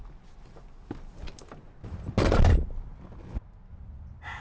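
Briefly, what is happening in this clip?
Honda sedan's driver door being opened and a person climbing in, with small clicks and knocks.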